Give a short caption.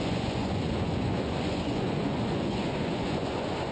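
Loud, steady wind rush on the microphone from the airflow past a tandem hang glider climbing in flight.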